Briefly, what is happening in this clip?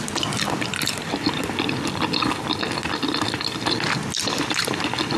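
Close-miked chewing and mouth sounds of someone eating a dinner of fried fish, potatoes and red cabbage, with many small wet clicks and smacks.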